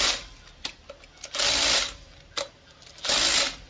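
Impact wrench hammering bolts tight on an engine in three short bursts, about one and a half seconds apart, with small clicks in between.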